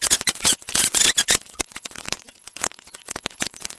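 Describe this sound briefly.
Sheet-metal cover of a computer power supply being pried and pushed back into place by hand.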